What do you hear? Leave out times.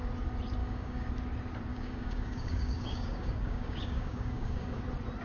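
Outdoor background of a steady low rumble and a faint steady hum, with a few short bird chirps scattered through it.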